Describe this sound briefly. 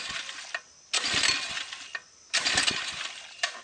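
Small petrol-engine water pump being started: several short bursts with gaps.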